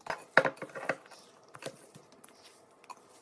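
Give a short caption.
Kitchen handling sounds while making bread dough.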